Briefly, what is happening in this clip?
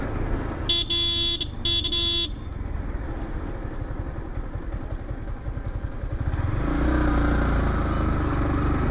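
A Yamaha MT15 motorcycle riding along, with a steady low engine and road rumble.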